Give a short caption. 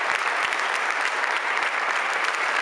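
Audience applauding: many hands clapping in a dense, steady round of applause.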